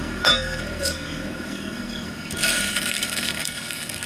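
A sharp metallic clink against a stainless steel pot about half a second in, ringing on briefly, then a softer knock. Near the end comes a short hissing rustle and another light click as small ingredients go into the oil in the pot.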